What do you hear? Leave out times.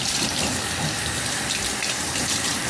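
Pull-down kitchen faucet spray head running steadily, the water hissing as it splashes over a wet cat and into the sink.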